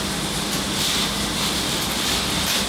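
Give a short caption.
Garment workshop machinery: a steady hum with a thin high whine, broken by irregular sharp clicks and a few short noisy bursts.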